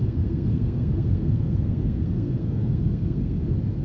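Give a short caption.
Steady low roar of a jet airliner heard from inside the passenger cabin during the descent to land: engine and airflow noise.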